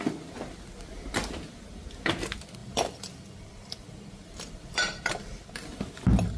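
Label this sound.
footsteps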